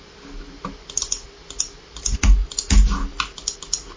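Computer keyboard and mouse clicking in an irregular patter, starting about a second in, a few clicks with a soft low thud.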